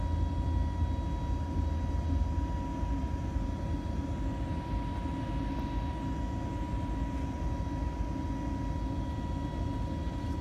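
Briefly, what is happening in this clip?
Airbus A320neo jet engines and airflow heard inside the cabin during the climb after takeoff.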